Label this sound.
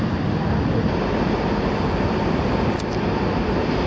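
train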